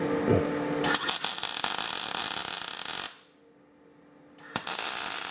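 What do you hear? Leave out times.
Welder tack-welding a rusty steel rectangular-tube brace onto an old truck cab.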